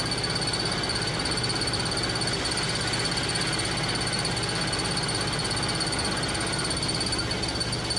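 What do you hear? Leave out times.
Inclined vibrating screen running: a loud, steady mechanical drone from its motor-driven shaking steel body on coil springs.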